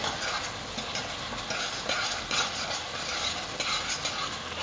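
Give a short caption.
Metal spoon stirring a thick tomato-and-onion sofrito in a stainless steel pan, scraping against the pan over a low sizzle.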